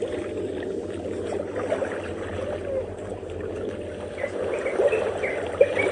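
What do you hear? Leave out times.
Shallow seawater washing and trickling over wet sand at the water's edge, a continuous fizzing rustle.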